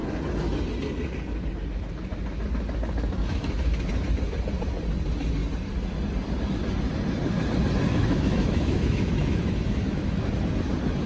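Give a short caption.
Norfolk Southern mixed freight train rolling past close by: a steady rumble of boxcar, covered-hopper and tank-car wheels on the rails.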